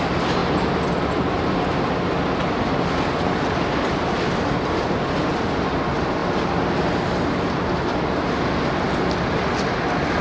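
Steady drone of the Ogasawara Maru passenger ferry's engines and machinery, with wind and water noise.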